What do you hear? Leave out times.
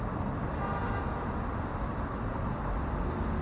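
Steady rumble of city traffic.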